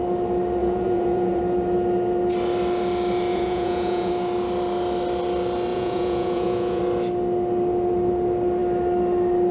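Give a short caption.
A single-ended drum sander running with a steady hum while hardwood veneer pieces are fed through, the sanding hiss coming and going between passes.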